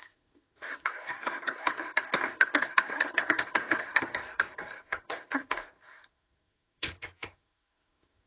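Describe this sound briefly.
Liquid being poured into a container in two long pours.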